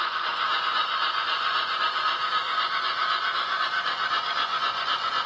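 HO-scale model of a Southern Pacific AC-6 cab-forward steam locomotive pulling a short freight train, running past with a steady, fast rattle.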